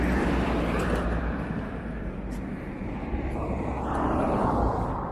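A light flatbed truck driving past on the street, its low engine rumble and tyre noise loud at first and fading away about four and a half seconds in. A second swell of road noise rises around three and a half seconds in.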